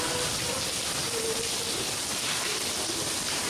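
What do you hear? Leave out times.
Steady rain falling on paving and plants, an even hiss throughout.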